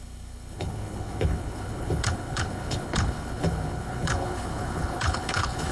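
Typing on a computer keyboard: a dozen or so separate keystrokes at an uneven, unhurried pace, starting about a second in and clustering toward the end.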